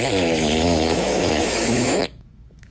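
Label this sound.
fart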